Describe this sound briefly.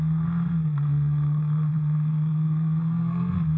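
Yamaha Raptor quad bike's single-cylinder four-stroke engine under way.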